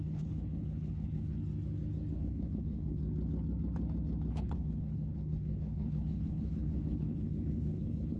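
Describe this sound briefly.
1992 Mercedes 190E's inline-six idling steadily through a loud aftermarket exhaust. The owner says the engine has a misfire.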